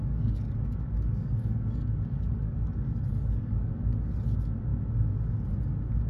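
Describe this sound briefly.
A vehicle engine running steadily: a constant low rumble with a hum in it and no change in level.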